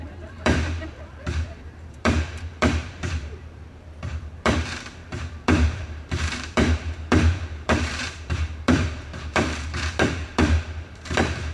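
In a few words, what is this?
fireworks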